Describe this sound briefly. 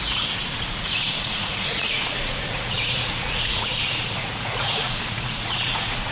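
Swamp forest wildlife ambience: a steady high-pitched insect drone.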